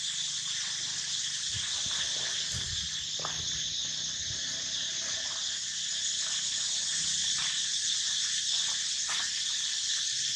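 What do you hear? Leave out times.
Steady high-pitched insect chorus, with scattered faint clicks and rustles.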